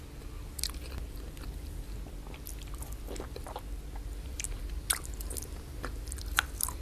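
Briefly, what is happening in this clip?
Close-miked wet chewing and mouth smacks of someone eating oxtail tagine and bread with their fingers, with short clicks scattered through.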